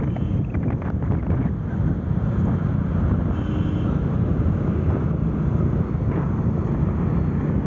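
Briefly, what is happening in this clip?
Wind rushing over the microphone of a moving motorcycle.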